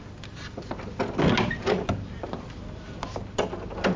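A room door being opened and closed as someone leaves, its loudest knock about one and a half seconds in, followed by a few lighter knocks and clicks.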